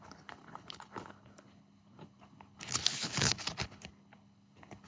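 Paper collection-guide leaflet rustling and crinkling as it is unfolded and handled, with a louder burst about three seconds in.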